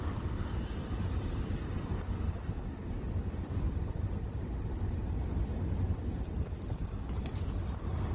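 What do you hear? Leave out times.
Wind buffeting the microphone with a steady low rumble.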